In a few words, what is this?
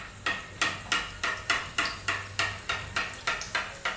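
frying pan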